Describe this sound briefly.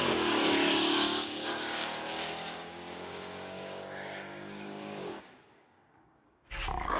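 Road traffic passing.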